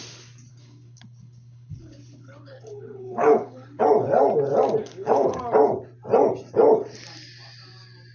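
A dog barking, a quick run of about seven barks in the second half, over a steady low hum.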